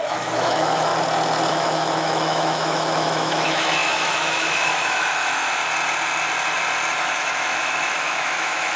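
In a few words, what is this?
wood lathe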